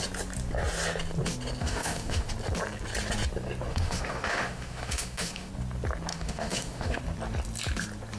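Close-up slurping and chewing of Samyang Buldak hot chicken fire noodles eaten with chopsticks: wet slurps and mouth clicks, with one sharper click a little over three and a half seconds in.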